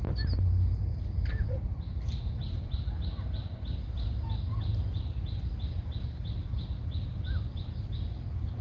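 A short high chirp repeated about three times a second for several seconds, with a few faint short squeaks and a click near the start, over a steady low rumble.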